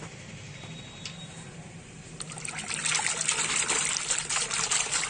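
A hand stirring Holi colour powder into water in a plastic bucket, swishing and splashing, starting about halfway through over a steady low hum.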